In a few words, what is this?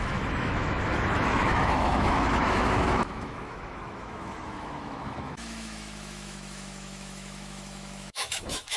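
van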